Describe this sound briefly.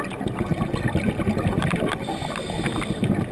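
Water gurgling and sloshing.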